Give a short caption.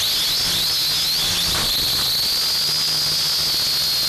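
U818A-1 quadcopter's electric motors and propellers whining as heard from its onboard camera, a loud high whine that wavers up and down in pitch with the throttle and dips a couple of times, over a steady hiss.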